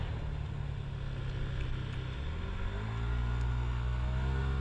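A 150 cc motor scooter running along the road, with wind rushing over the microphone. About two seconds in, the engine note rises as it speeds up, then holds steady.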